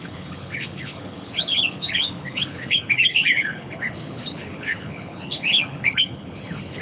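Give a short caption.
Caged red-whiskered bulbuls singing, a steady stream of short, quick, gliding chirps and warbled phrases from several birds at once.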